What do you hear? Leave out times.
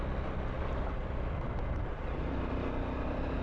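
Motorcycle engine running on the move.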